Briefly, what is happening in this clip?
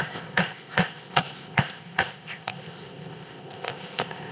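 An Adler canoe axe chopping into a fallen log.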